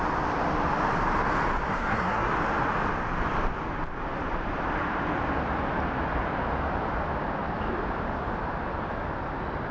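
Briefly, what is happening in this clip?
Steady road traffic noise of cars passing.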